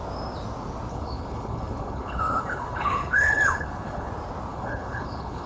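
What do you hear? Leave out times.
Black-naped oriole singing.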